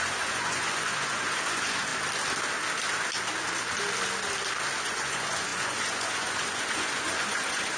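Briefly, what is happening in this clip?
Heavy rain pouring steadily onto pavement and awnings, a dense, even hiss.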